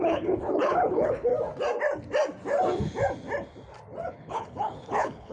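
Several dogs barking, a rapid overlapping run of barks at first, then fewer, single barks spaced apart toward the end.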